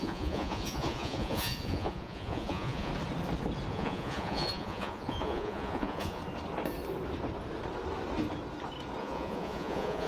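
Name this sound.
freight train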